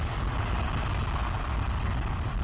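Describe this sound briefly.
Boeing 757-300's twin jet engines at takeoff thrust during the takeoff roll.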